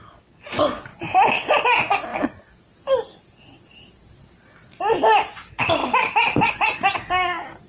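A baby laughing in two bouts of high-pitched, rhythmic laughter: one about half a second in and a longer one from about four and a half seconds in.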